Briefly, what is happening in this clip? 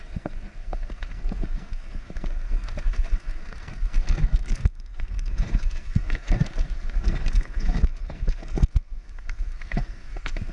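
Mountain bike rattling over a rough dirt trail on a fast descent, picked up by a camera on the rider: a dense, uneven stream of sharp knocks and clatters over a steady low rumble.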